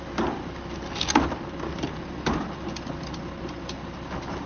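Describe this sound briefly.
Mack LE garbage truck's diesel engine running while garbage carts bang and thud as they are tipped into the Heil carry can on its forks.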